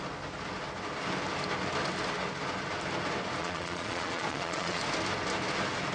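Rain heard through a closed window, with a rushing noise that swells from about half a second in and fades near the end.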